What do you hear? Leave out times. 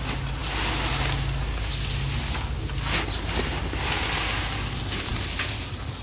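Fresh-cut grass rustling and crackling as it is tipped from a woven plastic feed sack into a wooden trough.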